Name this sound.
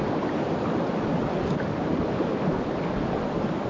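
river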